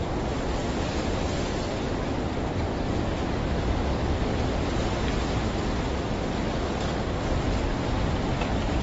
In the woods, Birds singing, the wind
Zoom H2n MS +XY
Lüdao Township, Taitung County, Taiwan, 30 October 2014